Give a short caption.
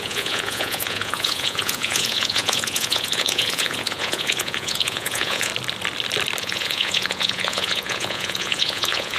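Frankfurter sausages sizzling in hot oil in a non-stick frying pan, a steady dense crackle of fine pops throughout.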